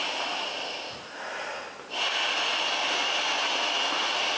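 A person blowing by mouth into an inflatable float tube's valve: a long steady hissing blow, a break of about a second to draw breath, then another long blow, a little louder.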